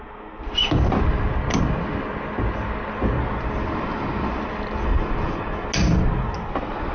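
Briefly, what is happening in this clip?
Handling clatter and a few sharp knocks as a PVC male adapter on an air handler's condensate drain is worked with tongue-and-groove pliers.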